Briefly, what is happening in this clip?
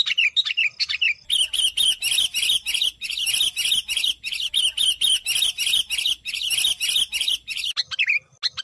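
Sooty-headed bulbul calls played as a lure recording for trapping wild bulbuls.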